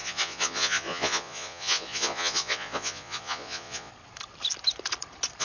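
Cooked crab shell cracking and crunching close up as it is bitten, picked apart by hand and chewed: a run of sharp, irregular clicks, several a second.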